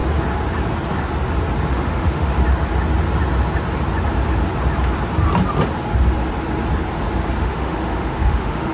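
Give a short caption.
Airliner flight-deck noise while taxiing: a steady hum of engines and air systems.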